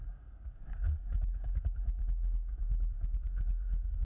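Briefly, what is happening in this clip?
Penny board wheels rolling fast down asphalt, with heavy wind rushing over the microphone.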